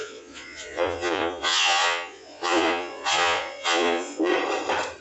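Steel spoon scraping and stirring a thick Oreo-and-milk mixture in a non-stick pan, in about eight separate scraping strokes.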